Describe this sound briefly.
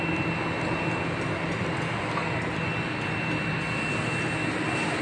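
Steady low mechanical hum of running machinery with a faint high whine, broken by a few sharp metallic clicks.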